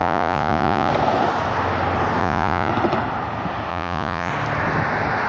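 Road traffic noise: a steady rumble of vehicles, a little louder a second or two in. No crossing bell is heard.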